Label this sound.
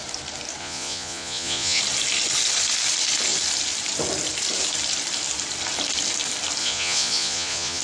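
frying tempe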